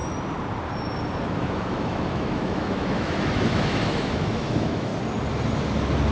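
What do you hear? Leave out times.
Road traffic: cars and vans passing on a city street, a steady tyre-and-engine rush that swells and fades as vehicles go by.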